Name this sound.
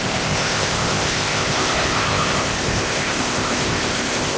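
waterfall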